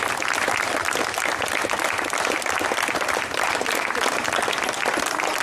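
Crowd of guests applauding, many hands clapping steadily.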